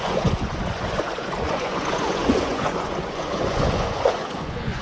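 Choppy seawater lapping and sloshing against breakwater rocks, with a few short irregular gurgles and splashes, over low wind rumble on the microphone.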